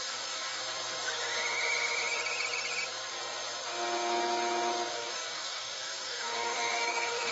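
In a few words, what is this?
milling machine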